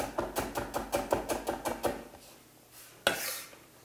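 A chef's knife taps a wooden cutting board in rapid, even strokes, about six or seven a second, as fresh ginger is sliced as thinly as possible. The chopping stops a little after two seconds, and one brief louder sound follows shortly after three seconds in.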